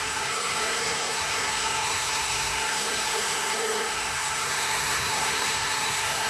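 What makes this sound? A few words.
CNC router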